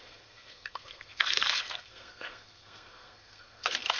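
Water splashing twice, about one and a half seconds in and again near the end, as a hooked largemouth bass thrashes at the surface.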